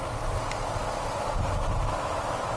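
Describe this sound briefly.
SsangYong 4x4 driving along a rough dirt track: a loud, steady low rumble of engine, tyres and wind, with scattered sharp clicks and knocks as tall grass brushes the body.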